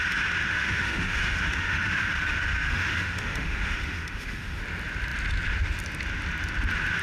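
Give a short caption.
Skis sliding over packed snow, a continuous hiss that swells and fades through the run, with wind buffeting the microphone in a low rumble.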